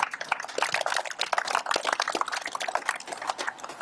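Audience applauding: many hands clapping at once, thinning out near the end.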